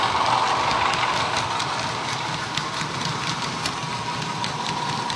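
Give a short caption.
Heljan OO gauge Class 33 model locomotive's ESU LokSound 5 DCC sound decoder playing a Class 33 Sulzer diesel engine through its on-board speaker as the model runs past.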